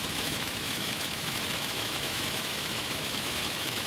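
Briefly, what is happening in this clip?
Heavy rain pelting a moving vehicle, a steady dense hiss heard from inside the car.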